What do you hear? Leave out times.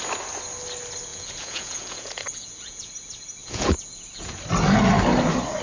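Forest ambience fading in from silence.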